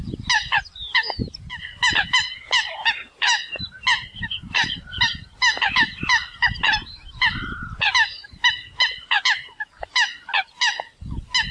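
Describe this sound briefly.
Eurasian coots calling.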